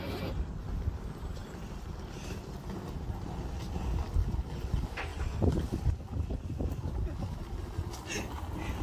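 Wind buffeting the microphone outdoors: a loud, uneven low rumble.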